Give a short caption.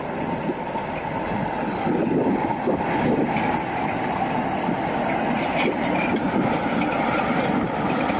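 Class 47 diesel-electric locomotive passing close by, its engine running and its wheels rumbling over the track, growing louder as it draws level.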